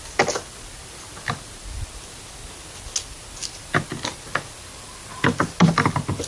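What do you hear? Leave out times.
Steller's jays pecking at in-shell peanuts: scattered light taps and clicks.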